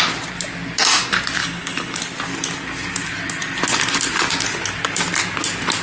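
Small items being handled and pushed into a leather bucket bag by hand: two brief rustling swishes about a second apart near the start, then a run of light clicks and taps as things knock against each other inside the bag.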